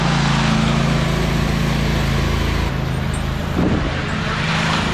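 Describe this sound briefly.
An engine running at a steady speed.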